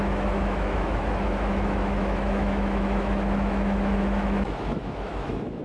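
Wind on the camcorder microphone on a cruise ship's open deck, over a steady hum of the ship's machinery. The hum stops about five seconds in, leaving a lighter wind rush that ends abruptly.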